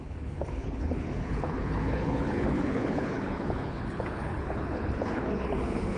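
Road traffic on a city street, a steady low rumble that swells about one and a half to two and a half seconds in as a vehicle passes. Footsteps tick faintly and evenly, about two a second.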